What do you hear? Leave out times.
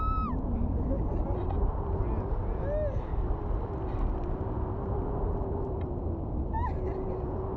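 Steady rush of wind buffeting the microphone of a hang glider in flight, with voices running through it and a few short rising cries.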